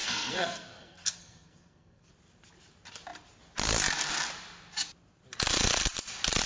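Cordless impact driver running in three short bursts, undoing the bolts of an automatic transmission case.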